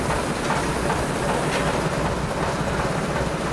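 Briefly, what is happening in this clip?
Erie Lackawanna diesel locomotive running close by: a loud, steady low rumble of the engine.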